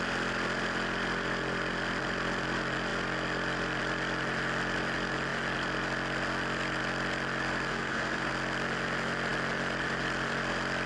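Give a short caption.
66cc two-stroke Sky Hawk bicycle engine running while the bike is ridden.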